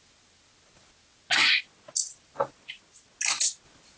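A few faint computer keyboard keystrokes: about half a dozen separate clicks, starting about one and a half seconds in.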